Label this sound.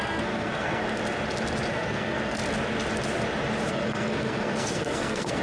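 hum and handling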